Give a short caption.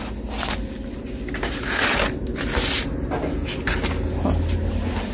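Old, dry newspaper clippings rustling and shuffling as a hand sorts through a pile of them, with irregular crinkles and crackles.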